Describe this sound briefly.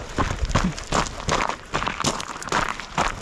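Footsteps crunching on loose gravel and pebbles at a lakeshore.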